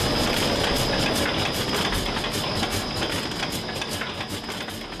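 Rhythmic mechanical clicking, about five clicks a second, with a thin steady high whine, fading out gradually.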